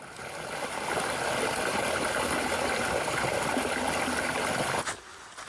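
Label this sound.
creek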